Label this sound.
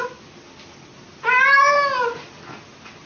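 cat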